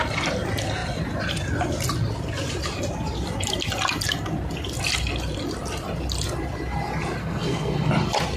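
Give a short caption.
Water scooped from a bucket with a plastic dipper and poured onto the soil of potted seedlings, in irregular splashes and trickles.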